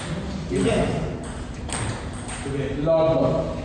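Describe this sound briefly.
Table tennis rallies: the ball clicking back and forth off the bats and the table in quick, repeated strikes.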